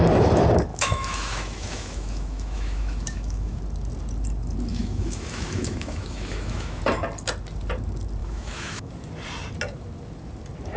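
A rush of breath blown through a fire-blowing pipe into a wood fire, cutting off suddenly about half a second in; after that the fire in the small folding fire-pit grill crackles with scattered sharp pops.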